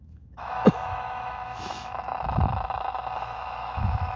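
Portable analog TV's speaker cutting in about half a second in with a steady buzz of many fixed tones and hiss: the audio of a weak, distant analog TV signal being tuned in. There is a sharp pop about a second in and a few low thumps.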